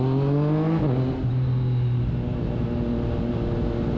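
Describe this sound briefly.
2021 Yamaha MT-09's 890 cc inline-three engine through an Akrapovic exhaust, ridden hard.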